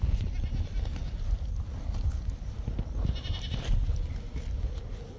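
Goats bleating in the background while earth is scooped out of a small hole by hand and loosened with a metal bar, with scrapes and scattered knocks of soil and stone.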